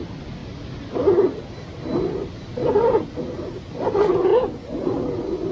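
RC crawler's electric motor and drivetrain whining in short throttle bursts, about six times, each rising and falling in pitch, the last one longer.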